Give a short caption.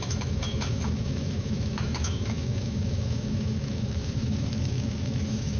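Patagonian toothfish fillets sizzling on a hot steel teppanyaki griddle.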